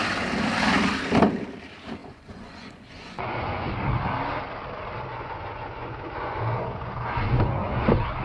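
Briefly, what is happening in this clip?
Radio-controlled monster truck driven over a dirt course in repeated short bursts of throttle.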